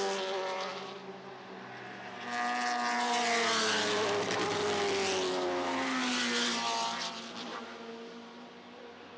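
Group C sports-prototype racecars passing at speed, each engine note dropping in pitch as it goes by. One car passes at the start, then several cars pass together from about two and a half to seven seconds in, their notes overlapping, before a fainter engine note carries on in the distance.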